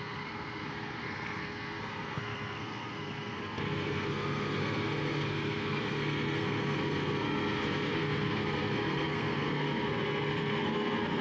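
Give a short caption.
Sampo Rosenlew 2065 combine harvesters running while harvesting grain: a steady drone of engine and threshing machinery.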